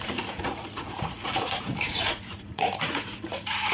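Cardboard box being opened by hand and a plastic automatic air-freshener dispenser slid out of it: soft rustling and scraping, with a sharper click a little under three seconds in.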